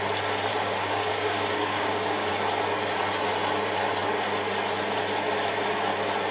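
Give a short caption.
Hoover Optima OPH714D washing machine with its drum at rest, water running through it under a steady low mains-type hum.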